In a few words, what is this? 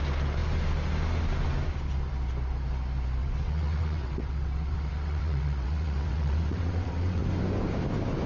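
jeep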